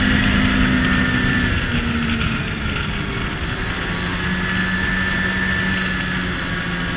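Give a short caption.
Snowmobile engine running while riding.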